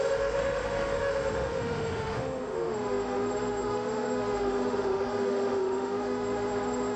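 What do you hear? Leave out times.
FPV quadcopter's motors and propellers whining at a high pitch that bends up and down with throttle changes.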